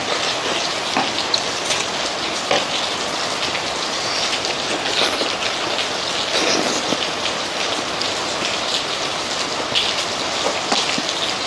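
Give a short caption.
Heavy rain falling steadily: a dense, even hiss with scattered sharp taps.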